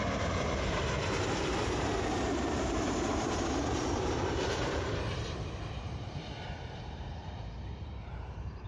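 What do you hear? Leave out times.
Jet airliner on landing approach flying overhead.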